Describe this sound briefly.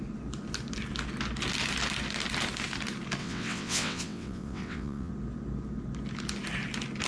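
Clear plastic zipper-seal bag crinkling in irregular bursts as raw fish fillets are pushed and laid flat inside it.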